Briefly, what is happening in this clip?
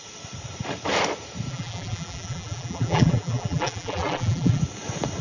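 Oxy-acetylene torch flame hissing steadily against steel plate.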